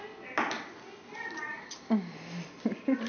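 Voices: low, quiet voice sounds early on, then a child's loud, exaggerated vocal sound rising in pitch, with laughter, in the last second. A single light knock comes just under half a second in.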